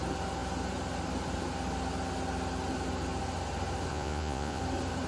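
Motorboat engine running steadily at speed, with water rushing and churning in the wake behind the stern.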